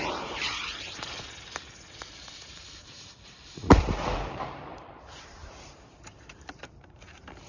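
Lesli Cuby Blizzard cube firecracker: its lit fuse hisses as it sprays sparks, fading over a few seconds, then it goes off with one sharp bang about three and a half seconds in.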